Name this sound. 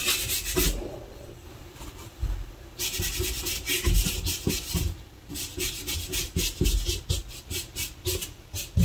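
paintbrush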